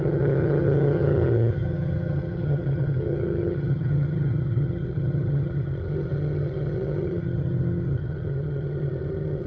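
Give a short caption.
Yamaha R15's single-cylinder engine through an aftermarket Akrapovic exhaust, under way, its note climbing and dropping with the gear changes.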